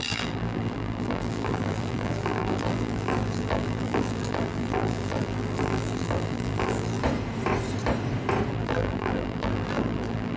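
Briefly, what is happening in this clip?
Wire whisk stirring creamy soup in a stainless steel pot.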